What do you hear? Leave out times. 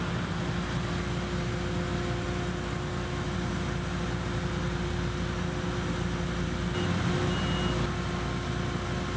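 Combine harvester cutting canola: the engine and threshing machinery run steadily.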